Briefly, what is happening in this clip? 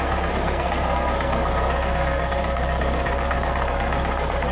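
Case 1394 tractor's diesel engine running steadily while its front loader lifts a welder on a sling.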